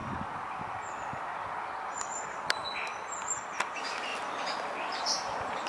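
Outdoor garden ambience: small birds chirping and calling, short high calls scattered over a steady background hiss of distant noise, more frequent in the second half.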